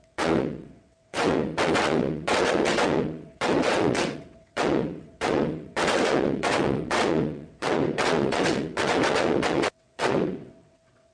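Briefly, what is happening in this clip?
Several shooters firing AR-type carbines at once in an indoor range: dozens of overlapping, unsynchronised rifle shots, each with a hard echo off the walls.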